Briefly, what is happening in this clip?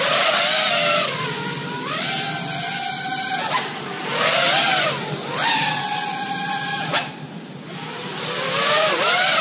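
ImpulseRC Alien 5-inch FPV quadcopter's brushless motors and three-blade props whining, the pitch swooping up and down again and again as the throttle is punched and cut through repeated power loops. It grows loudest on three or four close passes.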